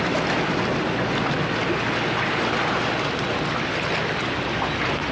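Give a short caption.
Steady wind and water noise.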